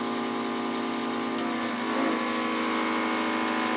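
Portable oxygen infusion system's compressor running steadily, driving the handheld spray nozzle: a steady motor hum with an airy hiss.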